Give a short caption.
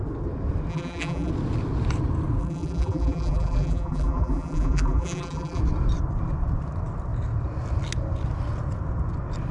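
Low rumbling handling noise on the microphone, growing louder, with a few short sharp clicks scattered through it, as a hook is worked out of a gut-hooked bass's throat.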